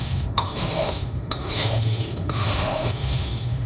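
A metal spoon stirring and scraping split lentils around a kadai as they roast, the grains rustling against the pan. It comes in about four sweeps, roughly one a second.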